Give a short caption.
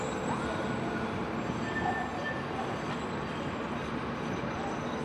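Steady city-centre background noise beside tram tracks: distant buses and trams running, with passers-by.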